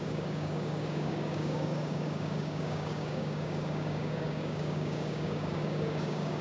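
A steady low hum over an even background noise, unchanging throughout.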